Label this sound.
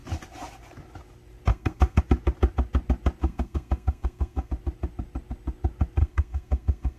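tapping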